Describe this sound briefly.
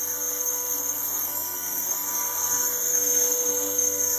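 Razor 400 electric RC helicopter in flight: its brushless motor and spinning rotors give a steady, drill-like whine.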